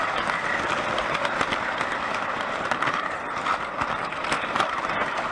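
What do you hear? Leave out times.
Three-rail O gauge tinplate model train pulling away.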